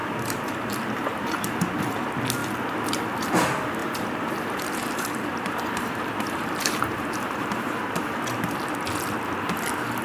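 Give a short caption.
A hand squishing and mixing rice with curry on a steel plate, with scattered sharp clicks of fingers and rings against the metal and some chewing, over a steady background hiss.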